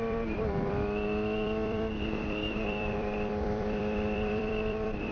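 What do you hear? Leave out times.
BMW S1000RR's inline-four engine accelerating hard.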